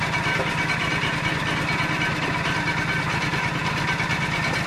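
Small garden tractor engine running steadily at a low, even speed, with a fast regular pulse.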